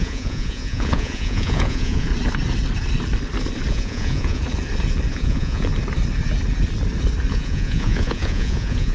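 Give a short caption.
Wind buffeting the microphone while a mountain bike rolls over dirt and slickrock, with tyre noise on the trail and scattered clicks and knocks from the bike going over rocks.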